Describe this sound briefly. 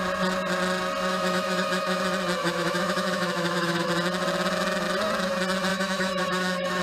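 The brushless motors and propellers of an Eachine Wizard X220 racing quadcopter, whining steadily in flight.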